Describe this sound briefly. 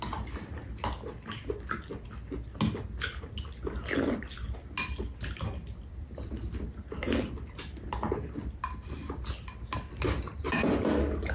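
Two people eating at a table: chewing and mouth sounds, with chopsticks and a spoon clicking against ceramic bowls.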